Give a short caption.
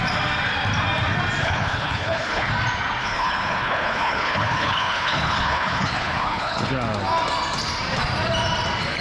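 Basketballs bouncing on a hardwood gym floor amid the chatter and calls of players and spectators, echoing in a large hall.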